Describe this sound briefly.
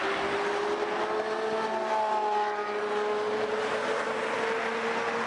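Sports car engines: first one engine held at steady, slowly climbing revs.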